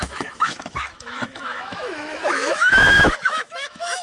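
A group of boys laughing hysterically in squeals and yelps, with the loudest, high-pitched shriek about three seconds in.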